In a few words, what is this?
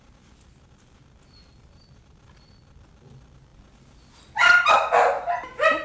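dog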